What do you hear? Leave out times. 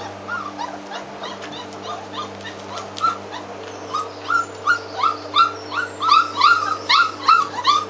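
A litter of puppies whining and yipping in quick, high-pitched cries, over and over.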